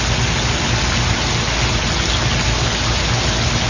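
Pool fountain jet splashing steadily onto the swimming-pool surface, a constant rain-like patter over a low steady rumble.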